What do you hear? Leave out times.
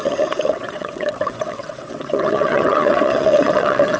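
Scuba diver breathing through a regulator underwater.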